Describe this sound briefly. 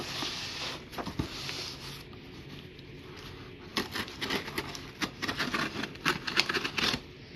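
Utility knife slitting the packing tape on a cardboard box, with cardboard scraping and rubbing as the box is handled and its flaps are pulled open. The scratchy noise comes in irregular bursts, with a few sharp clicks and knocks.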